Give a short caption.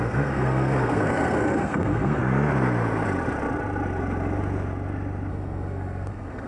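1100 Turbo snowmobile engine running under a rider, its pitch rising and falling a few times with the throttle.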